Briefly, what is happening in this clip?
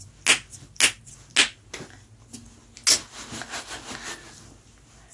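Plastic fidget snapper toys being snapped by hand: about a dozen sharp snaps at uneven intervals.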